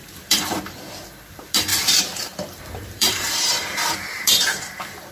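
Metal ladle stirring thick mutton gravy in a steel pan, scraping and clinking against the pan about five times.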